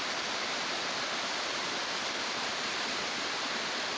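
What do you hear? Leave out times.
Waterfall pouring onto rocks: a steady, unbroken rush of falling water.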